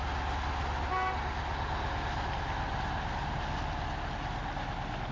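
KrAZ heavy truck's diesel engine running with a steady low throb as the truck rolls slowly past, fading a little toward the end. One short horn toot sounds about a second in.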